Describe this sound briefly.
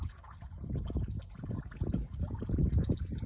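Water splashing and sloshing as two common snapping turtles thrash and grapple in shallow water.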